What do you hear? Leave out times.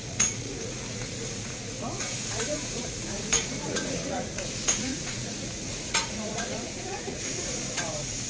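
Shrimp sizzling on a hibachi flat-top griddle while a metal spatula and fork scrape across the steel.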